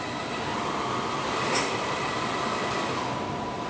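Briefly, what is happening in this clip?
HP Scitex XL1500 wide-format inkjet printer running, its printhead carriage shuttling across the media with a steady mechanical whir and a faint whine.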